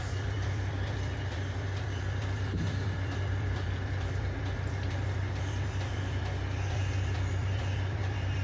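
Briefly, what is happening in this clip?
Vegetable fritters sizzling in hot oil in a wok, over a steady low engine hum from the ship's engines.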